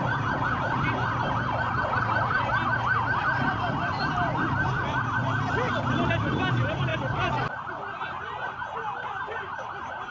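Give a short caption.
Emergency vehicle siren sounding in a fast yelp, warbling rapidly and steadily.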